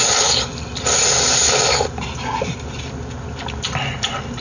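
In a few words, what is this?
noodle slurping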